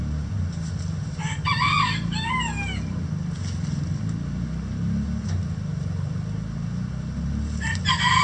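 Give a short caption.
Chickens calling in a coop.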